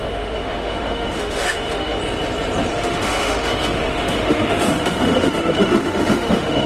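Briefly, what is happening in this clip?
GB Railfreight Class 66 diesel locomotive and its train of coaches approaching slowly and passing close by: the two-stroke diesel engine runs steadily under a high, steady whine, with the wheels squealing. The sound grows louder throughout as the train draws near.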